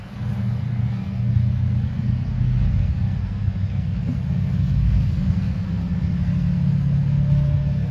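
A motor vehicle engine running with a steady low hum. It grows louder about half a second in and then holds level.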